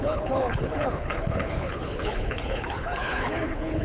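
Overlapping, indistinct voices of players and spectators calling out across an indoor soccer field, with a couple of short sharp knocks about one and one and a half seconds in.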